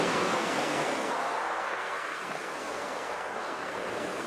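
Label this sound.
water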